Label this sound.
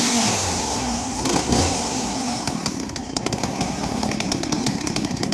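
chainsaw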